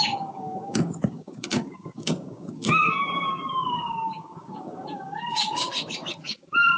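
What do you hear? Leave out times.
A cat meowing: three long, drawn-out meows that slide down in pitch, with a few sharp clicks between the first two.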